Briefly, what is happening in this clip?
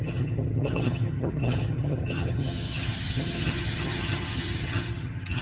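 Passenger train running along the track, heard from the side of a moving coach.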